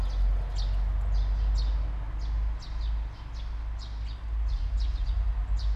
all the mornings of the ... - aug 10 2013 saturday 10:07